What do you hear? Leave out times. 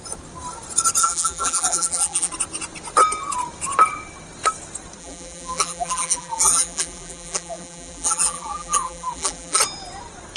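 A tiny metal spatula clicking and scraping against a miniature iron kadai while a small pancake is cooked and turned.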